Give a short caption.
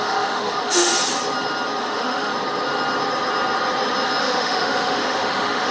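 Steady noise of a COMAC C919 airliner.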